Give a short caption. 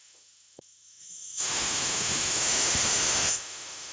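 Vegetables sizzling softly in a kadhai with spatula scrapes.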